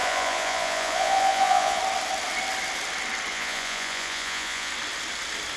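Ice arena room tone: a steady hiss of ventilation and crowd noise, with a faint held tone about a second in.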